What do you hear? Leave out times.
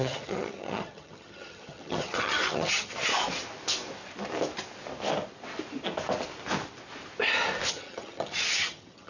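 A man making qigong mouth and breath sounds.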